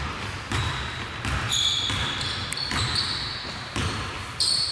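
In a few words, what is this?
basketball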